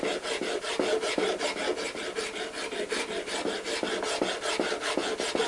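Hand file rasping across hardened two-part epoxy putty in quick, even back-and-forth strokes, several a second, shaping a repaired steering wheel.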